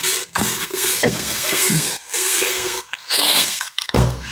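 Whiteboard being wiped clean with a duster in several short rubbing strokes, with a thump just after four seconds in.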